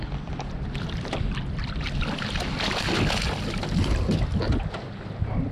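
Water splashing and dripping as a landing net scoops up a hooked flounder and lifts it from the water, mostly about three to four seconds in. Under it is a steady low wind rumble on the microphone.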